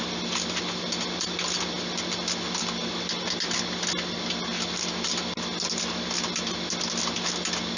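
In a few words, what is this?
ratchet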